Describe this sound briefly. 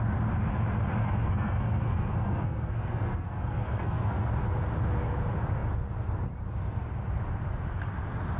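Steady road-traffic rumble from a nearby highway.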